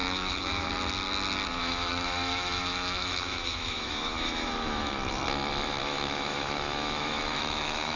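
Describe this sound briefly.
Single-cylinder four-stroke racing kart engine at full race pace, its pitch climbing as it accelerates and falling each time it slows for a corner, several times over.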